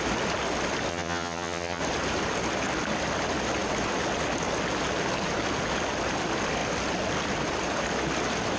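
River water running over rocks: a steady, even rushing hiss.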